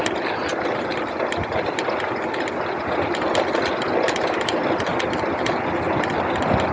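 Bicycle riding along a street: a steady rolling and rattling noise with frequent small clicks and ticks.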